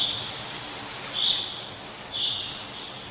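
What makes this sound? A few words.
animal chirps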